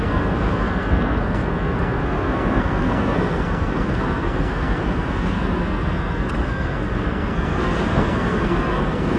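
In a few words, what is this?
road traffic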